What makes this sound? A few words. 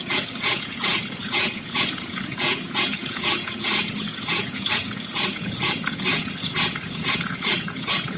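liquid pouring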